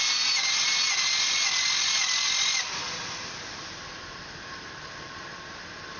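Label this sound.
starter motor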